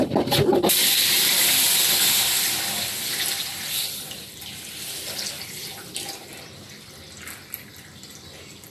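Water poured from a bowl into a wok of spice paste, splashing loudest about half a second in and fading gradually as the stream thins. A few knocks come just before it.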